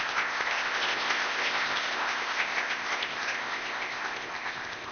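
Large audience applauding, many hands clapping at once, dying away near the end.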